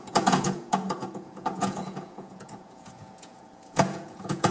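Pliers gripping and twisting an old plastic drain slip nut on a sink tailpiece, the brittle nut cracking and clicking as it breaks apart. A quick run of clicks and cracks first, a quieter stretch, then one sharp crack about four seconds in and a few more clicks.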